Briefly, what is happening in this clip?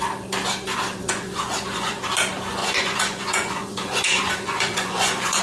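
A metal utensil scraping and tapping inside a small saucepan: a run of light, irregular scrapes and clicks.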